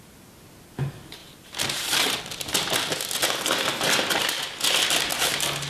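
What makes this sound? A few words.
paper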